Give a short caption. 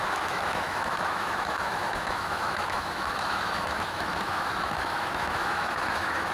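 Toy electric train running along its track, heard up close from one of its own cars: a steady whir of the motor and wheels with scattered sharp clicks from the wheels and rail joints.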